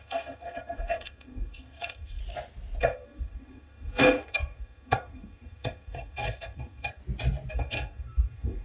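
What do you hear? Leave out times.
Small irregular clicks and taps of a metal hand tool against a sheet-metal RC car body while a tiny hinge is held and soldered in place, with a few louder knocks scattered through. A faint low hum runs underneath.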